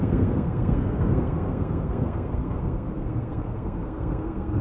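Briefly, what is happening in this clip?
Wind rushing over the camera and motorcycle engine and road noise while riding along at speed.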